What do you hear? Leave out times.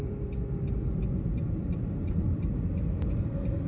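Steady low rumble of a vehicle.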